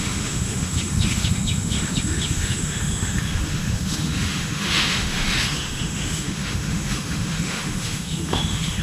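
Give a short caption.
Rural outdoor ambience.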